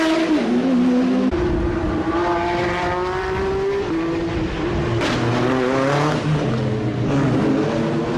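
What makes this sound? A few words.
race car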